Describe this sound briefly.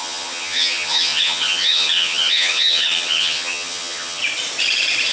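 Small birds chirping: many short, high notes in quick clusters, coming in three bouts with brief pauses between them, over a steady background hiss.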